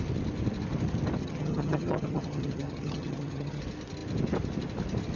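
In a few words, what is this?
wind noise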